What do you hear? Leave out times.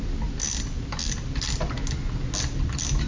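Hand ratchet clicking in short strokes as it runs the through-bolts into a Minn Kota trolling motor's end cap.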